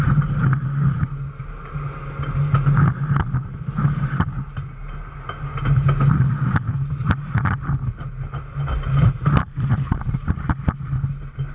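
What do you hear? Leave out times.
Steel wheels of the Pere Marquette 1225 steam train's passenger cars rolling over the rail right beside the microphone.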